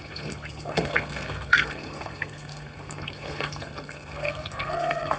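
Catfish at the water surface of a plastic basin, making scattered small splashes and drips, with one sharper splash about one and a half seconds in.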